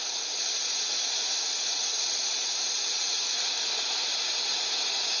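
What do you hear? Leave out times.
Longevity ForceCut 62i 60-amp plasma cutter cutting through 1¼-inch-thick steel: a loud, steady hiss of the arc and air jet.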